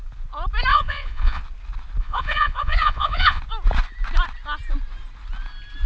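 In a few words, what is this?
horse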